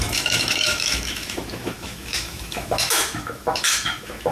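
Close mouth sounds of a person chewing a mouthful of food, with a series of short wet smacks and clicks, the loudest about three and four seconds in, then sipping water from a glass near the end.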